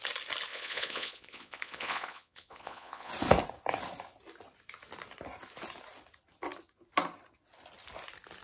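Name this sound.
plastic wrapping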